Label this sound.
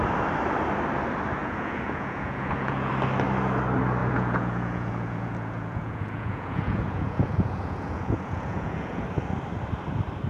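road traffic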